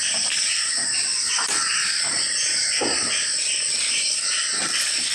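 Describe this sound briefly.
Steady high-pitched insect trilling.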